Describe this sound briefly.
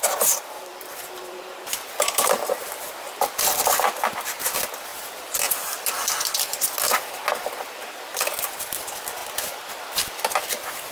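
Handling noise: cross-stitch fabric rustling while the wooden rods of a scroll frame are laid on it and moved about, giving irregular clicks and taps throughout.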